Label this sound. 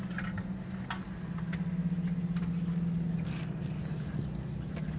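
airliner cabin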